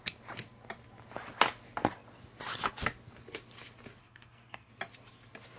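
Plastic seat-belt buckle and strap on a high chair harness being handled by a toddler: irregular sharp clicks and taps, the loudest about one and a half seconds in, with light rustling between them.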